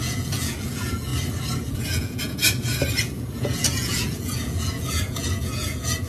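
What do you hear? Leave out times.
Water poured into a saucepan of powdered pudding mix.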